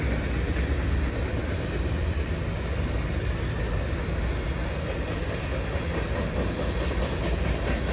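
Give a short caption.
Freight train of covered hopper and tank cars rolling past: a steady, loud rumble of steel wheels on rail.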